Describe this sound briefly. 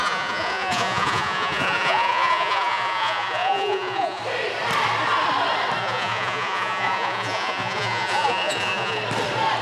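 Volleyball rally in a large gym: the ball being struck and bouncing now and then, over a constant echoing hubbub of players' and spectators' voices.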